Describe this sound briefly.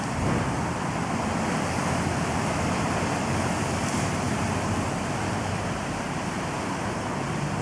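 Ocean surf washing against shoreline rocks.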